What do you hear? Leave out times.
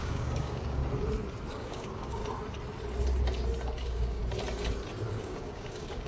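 Bicycle chain and freewheel clicking and rattling as the bike rolls along, over a steady hum.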